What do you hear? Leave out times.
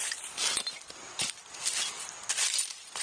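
Broken glass shards clinking and crunching amid dry leaves: a run of irregular sharp clinks.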